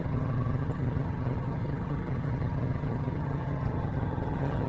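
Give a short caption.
Quad bike engine running under throttle on a gravel track.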